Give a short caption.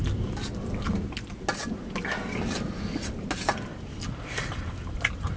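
A spoon clinking and scraping on a metal plate, with chewing. There are a few sharp clicks scattered throughout, over a low, steady background noise.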